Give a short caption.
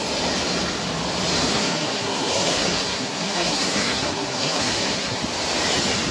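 SBB double-deck push-pull passenger train passing through a station at speed: a loud rush of wheel and air noise over a rhythmic wheel clatter.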